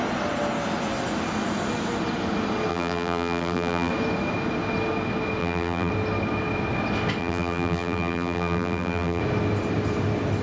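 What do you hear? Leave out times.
CP Lisboa 2300/2400 series electric multiple unit running into the station and slowing, its whine falling steadily in pitch as it slows, with some wheel squeal.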